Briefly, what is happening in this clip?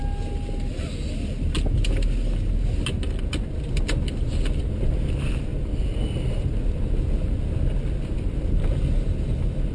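Off-road vehicle heard from inside the cabin, driving down a rough dirt trail: a steady low rumble of engine and tyres, with scattered rattles and knocks as it bumps over rocks.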